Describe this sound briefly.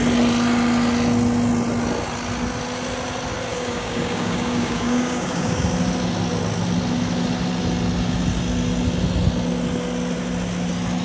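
Caterpillar 308 CR mini excavator's diesel engine running steadily, its note shifting up and down as the boom is worked, with a few sharp knocks.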